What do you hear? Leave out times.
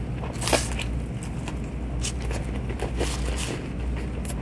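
A person chewing crispy fried chicken wings: faint crunches and clicks come at irregular intervals over a steady low hum.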